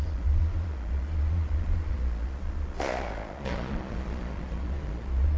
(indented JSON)
{
  "title": "Church of the Annunciation of the Blessed Virgin Mary, Prague, Czech Republic - Orthodox Church of the Annunciation of the Blessed Virgin Mary",
  "date": "2012-04-06 16:12:00",
  "description": "Good Friday preparation at empty Orthodox Church of the Annunciation of the Blessed Virgin Mary in Prague 2. The gothic building is used currently by Orthodox Church.",
  "latitude": "50.07",
  "longitude": "14.42",
  "altitude": "198",
  "timezone": "Europe/Prague"
}